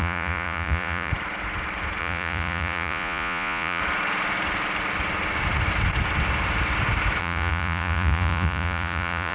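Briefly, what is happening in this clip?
An engine running steadily, with low rumbling gusts of wind on the microphone coming and going.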